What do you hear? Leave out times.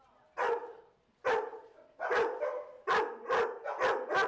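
Several dogs barking and yipping in rapid, almost unbroken volleys as they play and chase, with only brief lulls.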